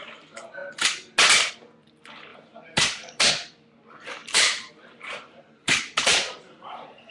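Handboard clacking hard against a surface as it is popped and flipped in tricks: a series of sharp clacks, mostly in pairs about half a second apart, four times over.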